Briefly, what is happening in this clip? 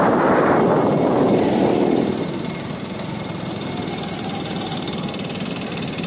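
Riding a motorcycle in street traffic.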